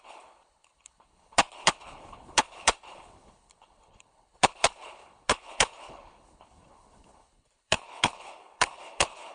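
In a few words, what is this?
pistol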